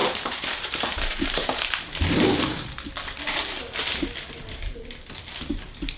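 Plastic wrapping on a roll of phyllo dough crinkling and rustling as it is handled.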